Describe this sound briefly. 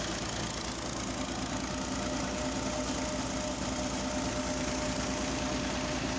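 Massey Ferguson 240 tractor's three-cylinder diesel engine running steadily while it drives a flour mill through its PTO shaft and a flat belt.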